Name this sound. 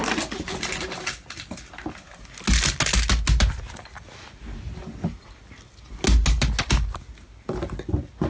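pop-it toy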